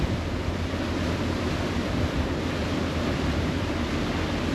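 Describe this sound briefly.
A passenger ferry's engine droning steadily at the stern, with its propeller wake churning and wind buffeting the microphone.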